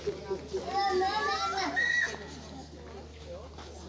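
Children playing: a child calls out in a high voice for about a second, starting about a second in, over quieter background chatter.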